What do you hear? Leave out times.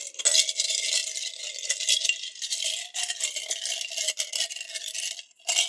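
Foil-wrapped chocolate coins handled close to the microphone: dense crinkling of the gold foil and the coins rattling against one another.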